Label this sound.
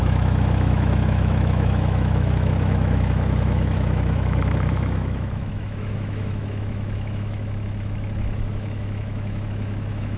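vehicle engine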